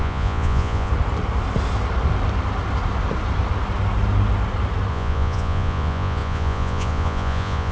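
Steady low background rumble with a light hiss and no speech, with a couple of faint clicks near the end.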